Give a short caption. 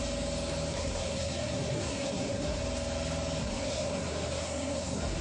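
MIG welder running on car body steel.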